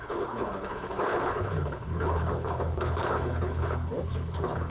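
Rod hockey table game in play: the rods and plastic players clack and rattle as they are spun and slid, with a few sharp knocks, the loudest about a second in and around three seconds in. A low steady hum comes in under it near the middle.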